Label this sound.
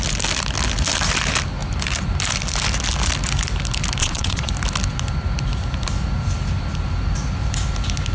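plastic wrapper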